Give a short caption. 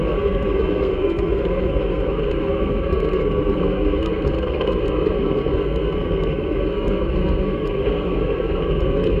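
Steady rumble of wind buffeting and road vibration picked up by a camera mounted on a road bike's handlebars while riding.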